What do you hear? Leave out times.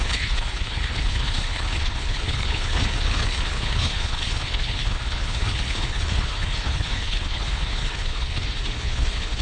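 Riding on a BMW R1200R's boxer-twin engine with an Akrapovic titanium exhaust, mostly buried under heavy wind rumble on the microphone.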